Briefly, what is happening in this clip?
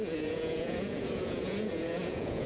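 Onboard sound of a Yamaha YZ125 two-stroke single-cylinder motocross engine being ridden hard, its pitch rising and falling over and over as the rider works the throttle and gears.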